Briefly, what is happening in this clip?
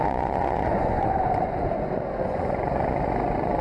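Racing kart engine at full throttle, heard from on board the kart.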